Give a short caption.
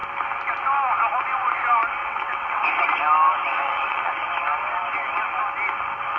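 Marko CB-747 CB radio's speaker hissing with band-limited static, with a steady whistle under it and faint, unclear voices of other stations coming and going.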